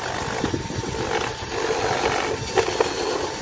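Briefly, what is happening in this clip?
Cordless drill running under load as its bit cuts into a wooden toy-rifle stock: a steady motor whine over a rasping cut.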